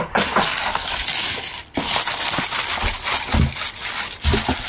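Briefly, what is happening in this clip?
Plastic packaging bags crinkling and rustling in bursts as wrapped parts are lifted out of a cardboard box, with a few knocks and scrapes of cardboard.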